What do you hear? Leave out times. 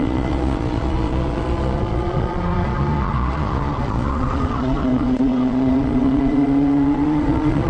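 Racing kart engine at high revs, heard onboard through a lap.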